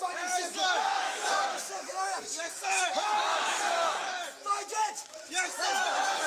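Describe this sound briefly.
Many men shouting at once, recruits yelling their responses in unison with drill instructors barking over them, so loud and overlapping that no words come through. The shouting comes in repeated loud bursts with short breaks.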